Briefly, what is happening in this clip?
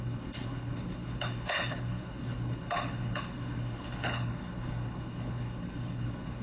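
Chef's knife cutting through bread dough, its blade clicking against a glazed plate.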